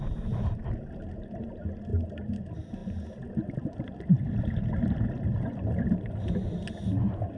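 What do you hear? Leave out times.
Scuba diver breathing through a regulator underwater.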